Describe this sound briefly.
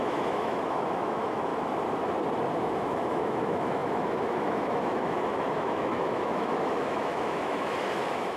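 Ocean surf breaking and washing up on a sandy beach, a steady rush that slowly swells and eases, with a few brief brighter surges as waves break.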